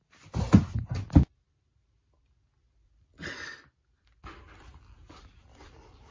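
A cluster of heavy knocks and rustles from a body moving on a yoga mat and foam roller during stretching and push-ups, then a short breathy rustle. From about four and a half seconds, a run of quick, light footsteps on asphalt over a low outdoor rumble.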